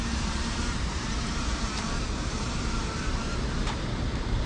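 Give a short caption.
Steady road traffic: a continuous low rumble of passing cars and buses, with engine hum rising and falling as vehicles go by.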